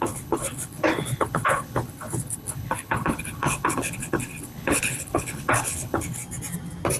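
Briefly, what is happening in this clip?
Handwriting on paper.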